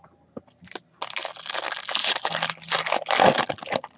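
Foil wrapper of a Topps Chrome Jumbo baseball card pack being torn open and crinkled by hand. It starts about a second in, with a loud rip near the end.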